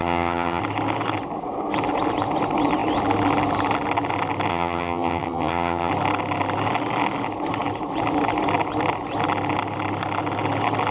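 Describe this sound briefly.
Running noise of a radio-controlled car heard from a camera mounted on it: a steady rattling whir of motor, gears and tyres on pavement.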